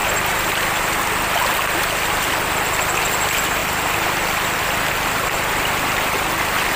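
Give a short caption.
Steady rush of a river flowing over shallow riffles, with two faint clicks.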